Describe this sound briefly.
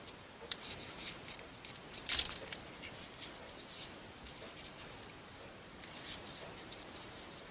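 Folded paper 3D origami units being slid onto one another and pushed into a ring by hand.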